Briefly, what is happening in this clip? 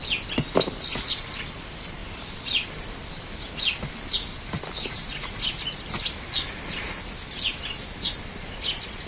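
Small birds chirping and twittering in quick short high notes throughout. A few separate knocks of a hand hoe striking the soil come through.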